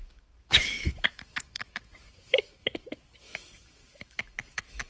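Pet raccoon chittering: one louder breathy huff about a second in, then a quick run of short squeaky chirps and clicks.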